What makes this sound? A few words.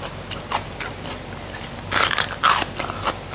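eating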